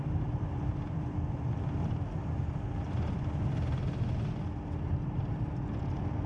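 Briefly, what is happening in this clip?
Steady low rumble of a car driving at speed, heard from inside the cabin: engine, tyres on the road and wind from the dust storm.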